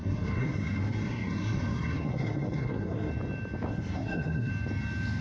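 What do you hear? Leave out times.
Railroad crossing warning bells ringing continuously over the low rumble of CP 9718, an approaching diesel freight locomotive.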